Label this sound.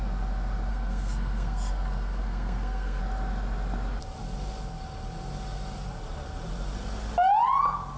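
siren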